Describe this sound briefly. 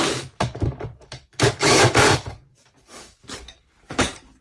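Knocks and thunks of the grey plastic drum housing of a Ridgid K9-204 drain cleaner being handled and seated.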